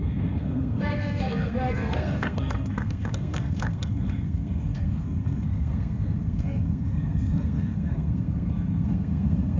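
Steady low rumble of race cars running on the dirt track. Faint voices come in briefly about a second in, with a few light clicks.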